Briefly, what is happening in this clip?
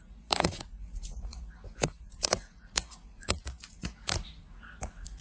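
Close-up rubbing and crinkling of a tissue against a silicone ear microphone.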